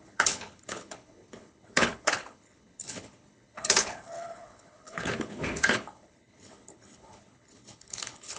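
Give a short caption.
Fresh cauliflower being broken apart by hand into florets on a plastic cutting board.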